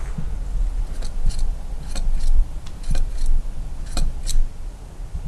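Mountain-bike rear air shock worked a few millimetres at a time in a lever-operated shock tester, giving short, light smacking clicks, roughly in pairs about once a second, over a low rumble. The light smack comes at the shock's breakaway point, where air equalises between the positive and negative air chambers.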